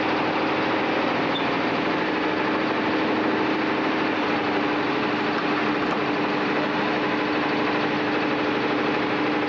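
Diesel super stock pulling tractor's engine idling steadily at the starting line, with a steady tone held over the engine noise.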